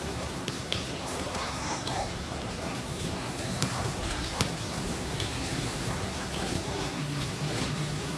四維公園, Banqiao Dist., New Taipei City - Playground
Many people around the playground
Sony Hi-MD MZ-RH1 +Sony ECM-MS907